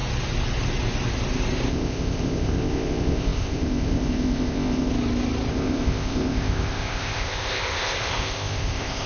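Hino RK8 bus's rear-mounted diesel engine idling, a loud steady low rumble heard close behind the bus. A higher hum joins it for a few seconds and stops about six and a half seconds in.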